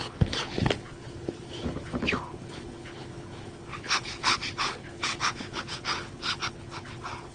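Newfoundland puppy panting close to the microphone: quick breaths about three a second through the second half, after a couple of soft knocks early on.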